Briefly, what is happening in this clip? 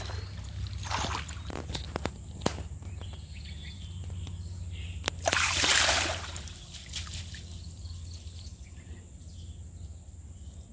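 Water sloshing and splashing as a cast net is hauled in through a pond.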